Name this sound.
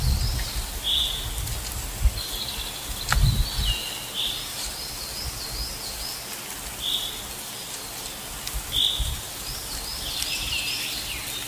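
bird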